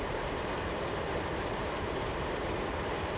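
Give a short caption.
Several Alco diesel-electric locomotives of the NSW 44 and 48 classes idling together, their engines chortling in a steady, continuous mix.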